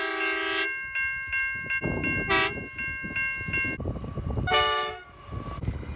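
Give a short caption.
A rapid series of train horn blasts from several different trains, one after another: short toots and longer held chords, each horn with its own set of notes, with the rumble of passing trains between the blasts.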